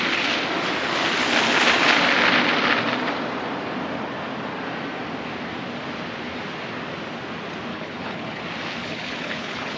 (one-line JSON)
{"title": "Rue Sainte-Catherine O, Montréal, QC, Canada - Peel Street", "date": "2020-12-30 16:26:00", "description": "Recording at the corner of Peel St and Saint-Catherine St. There is a bit more chatter from pedestrians and continuous cars travelling through the snowy conditions. This would be a usual time in which traffic would increase had workplaces been on regular schedules and opened.", "latitude": "45.50", "longitude": "-73.57", "altitude": "50", "timezone": "America/Toronto"}